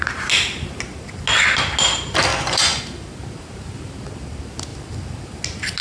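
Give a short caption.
Small plastic cosmetic pots being handled and twisted open.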